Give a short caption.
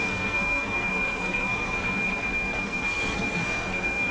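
NOAA 18 weather satellite's APT image signal heard through a narrow-FM receiver: a steady high whistling tone (the signal's subcarrier) in a bed of static hiss. The satellite is only a few degrees above the horizon, so the signal has not yet reached full quieting.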